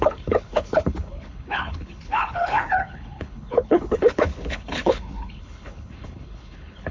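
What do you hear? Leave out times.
Shamo gamecock clucking in quick runs of short notes.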